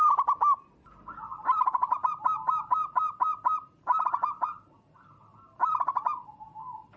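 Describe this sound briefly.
Local Javanese zebra dove (perkutut lokal) cooing.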